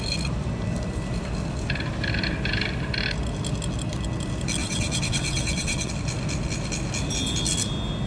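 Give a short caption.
Metal chak-pur funnels being rasped with a rod to trickle coloured sand onto a Tibetan sand mandala: a scratchy, rattling scrape in three stretches, over a steady low room hum.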